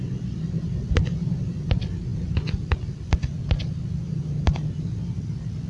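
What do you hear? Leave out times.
Irregular, sharp taps of slow typing on a smartphone's on-screen keyboard, over a steady low hum.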